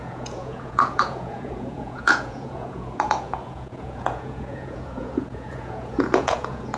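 Close-up eating sounds: a dozen or so sharp, irregular crunching clicks and mouth smacks as a small piece of food is bitten and chewed.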